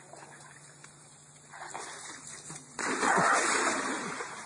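A dog jumping into a swimming pool: one loud splash about three seconds in, followed by water sloshing as the dog swims.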